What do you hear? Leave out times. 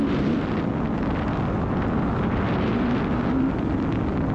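Dirt bike engine running under way, its pitch rising and falling with the throttle over rough ground, mixed with wind buffeting the helmet-mounted microphone.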